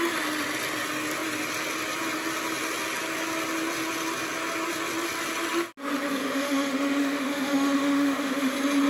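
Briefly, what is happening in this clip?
Electric countertop blender switched on and running, chopping apple chunks into parsley, lemon and water.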